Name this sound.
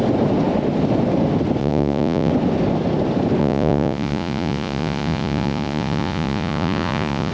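motorcycle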